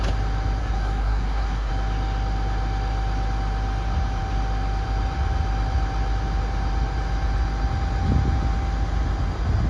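The barge-mounted crane's diesel engine running steadily during the lift: a constant low hum with a steady whine above it.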